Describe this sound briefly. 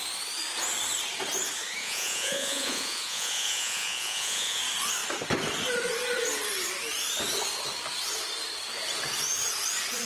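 Several small electric radio-controlled cars racing together, their motors whining up and down in pitch as they speed up and slow down, with occasional short knocks.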